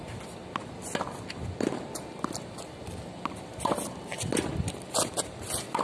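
Tennis ball bouncing on a hard court and being struck by a racket: a series of sharp, irregular knocks, the two loudest about three and a half and five and a half seconds in, mixed with footsteps on the court.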